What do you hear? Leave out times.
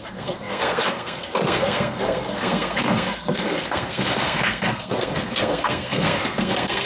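Clicks and knocks of a receipt printer being set down on top of a cash drawer and its cables handled and plugged in, over a faint, indistinct wavering sound.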